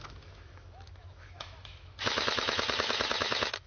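Airsoft electric gun firing one rapid full-auto burst of about a second and a half, close and loud, starting a little past halfway. Faint scattered shots from other airsoft guns come before it, and quieter rapid fire follows near the end.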